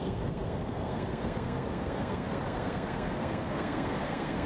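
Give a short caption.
Wind and road noise rushing over the microphone of a camera mounted on a 2009 Chevrolet Cobalt SS accelerating flat out in a roll race.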